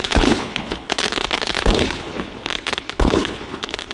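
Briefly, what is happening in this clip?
A 25-shot consumer fireworks cake firing.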